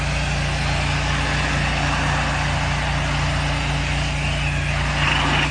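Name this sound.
motor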